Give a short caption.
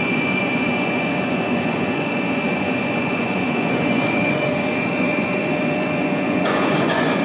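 Hydraulic power pack of a vertical cardboard baler running steadily with a held whine during the bale-ejection cycle.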